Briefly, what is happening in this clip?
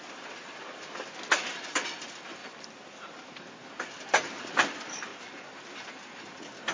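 Open-air electric trolley car running along the track, its wheels clacking at irregular intervals over rail joints and switches under a steady rumble.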